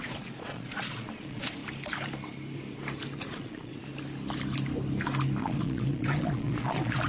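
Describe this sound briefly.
Bare feet splashing through shallow water and wet grass, one step after another.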